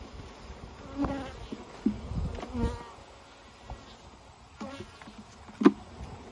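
Honeybees buzzing around an opened hive, a few bees flying close past with brief passing buzzes. Several sharp wooden knocks from hive frames and boxes being handled, the loudest about six seconds in.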